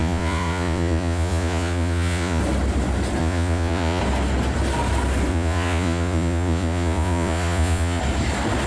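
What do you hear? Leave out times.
Loaded coal hopper cars rolling slowly past, steel wheels clicking over rail joints under a heavy low rumble.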